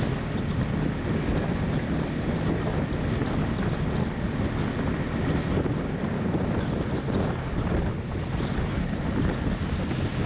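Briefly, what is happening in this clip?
ATV engine running steadily while riding, largely covered by wind buffeting the microphone.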